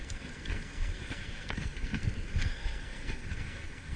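Mountain bike rolling along a tarmac path, heard from a camera on the rider: a low rumble with irregular light knocks and rattles as the bike goes over the surface.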